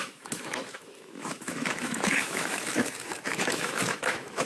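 Plastic packaging crinkling, with scattered clicks and knocks from handling a toy blaster's drum magazine, and a short lull about a second in.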